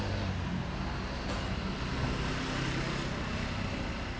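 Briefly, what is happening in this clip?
Street traffic.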